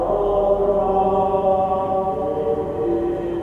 San Michele Church, Pavia, Italy - 05 - October, Wednesday 430PM, 14C, Vespri
Vesper choirs recorded from outside, close to the small single-lancet window of the Church, while few people passing by
24 October 2012